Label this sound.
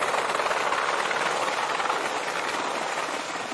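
helicopter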